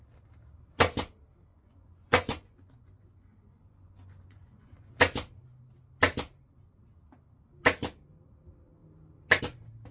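Pneumatic upholstery staple gun firing six times at uneven intervals of one to three seconds, each shot a sharp double crack as it drives a staple through the vinyl seat cover into the seat pan, with a few fainter clicks near the end.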